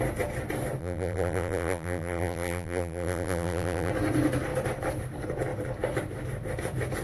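Boar-bristle shaving brush worked over a lathered face: a faint, continuous scratchy swishing of bristles through the lather.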